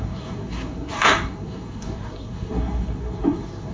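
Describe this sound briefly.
Kitchen knife cutting through a squash and knocking down onto the cutting board.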